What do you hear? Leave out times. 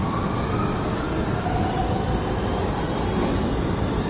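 New York City subway train running through the station, with a steady rumble of wheels on rail.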